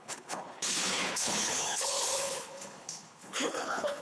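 A soccer ball kicked hard in a hallway: a sudden loud bang about a second in, followed by a short yell and voices.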